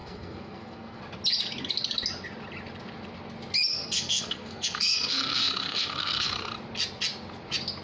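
Caged Java sparrows chirping: short bursts of high chirps starting about one and a half seconds in, a livelier run of chirping with a held note from about four seconds, then scattered single chirps near the end.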